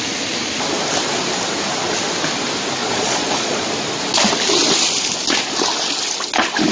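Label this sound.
water splashing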